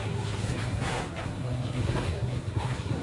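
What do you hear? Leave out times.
A small delivery truck's engine idling steadily.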